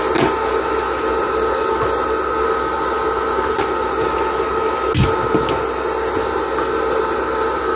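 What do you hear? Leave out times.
Steady hum from a powered-on Korund 240 welding inverter, with a few sharp clicks and taps as multimeter test leads are handled and pressed onto its output terminals.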